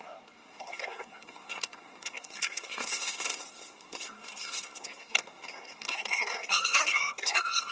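Small cardboard product box being cut open and unpacked: clicks, scraping and rustling of card and packaging. From about six seconds in, high-pitched squeaky whining tones come in and become the loudest sound near the end.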